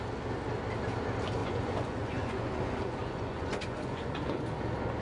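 Passenger boat's engine running at idle alongside the quay: a steady low rumble, with a few short clicks as passengers step off over the gangway.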